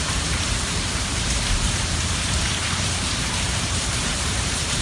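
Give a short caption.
Steady rain falling on trees, grass and a lake, an even hiss of many drops.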